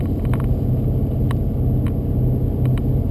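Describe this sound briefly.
BMW Z8's 4.9-litre V8 engine running under way, heard from inside the car.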